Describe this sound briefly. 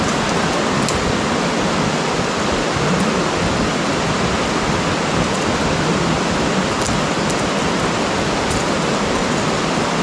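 Steady rushing murmur of a shallow river, with a handful of faint, sharp crackles from split wood burning in a metal fire bowl.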